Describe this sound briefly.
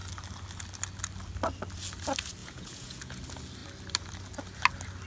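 Hens pecking at yogurt and feed in a plastic dish: scattered sharp taps of beaks on the dish.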